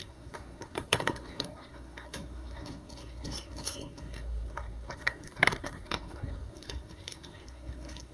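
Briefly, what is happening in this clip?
Cat eating from a ceramic bowl: faint chewing and crunching, with a few louder clicks.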